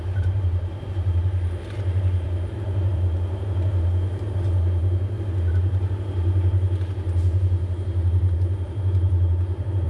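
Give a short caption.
Two SD40M-2 diesel locomotives working a loaded sand train.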